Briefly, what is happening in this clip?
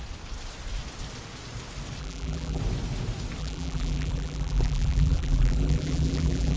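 Heavy downpour hissing steadily on roofs and foliage.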